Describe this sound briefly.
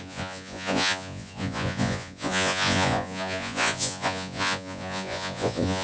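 Mason's trowel flinging cement mortar onto a bare brick wall.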